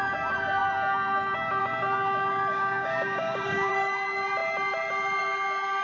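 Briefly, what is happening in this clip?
Several ambulance sirens sounding at once.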